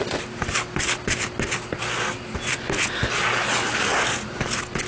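Scattered clicks and knocks, with a soft scraping stretch in the middle: a plastic body-filler spreader working on a mixing board, mixing glazing putty with its hardener.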